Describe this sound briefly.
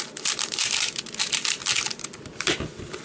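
YJ Sulong 3x3 plastic speedcube being turned rapidly by hand, its layers clicking and clacking in fast bursts of turns separated by short pauses.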